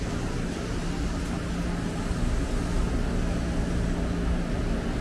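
Electric commuter train at a station platform: a steady low rumble with an even, constant hum.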